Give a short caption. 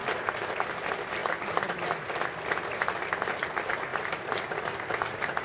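Large stadium crowd applauding, a dense steady clapping of many hands.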